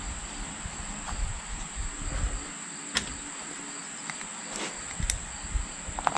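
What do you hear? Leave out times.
Scattered light clicks and taps of hand tools and small parts being handled at an ATV handlebar brake master cylinder as its reservoir cap is refitted.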